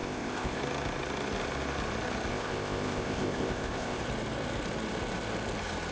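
Motorcycle engine running steadily while riding, mixed with rushing wind and road noise.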